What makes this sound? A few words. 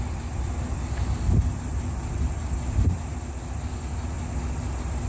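wind noise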